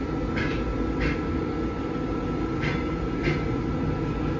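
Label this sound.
train wheels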